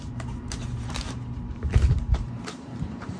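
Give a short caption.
Tabletop handling noises: scattered light clicks and taps with some plastic rustling as a coin holder, plastic zip bags and a magnifier are moved about on a cloth mat, over a low steady hum.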